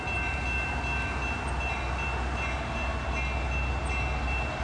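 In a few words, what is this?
train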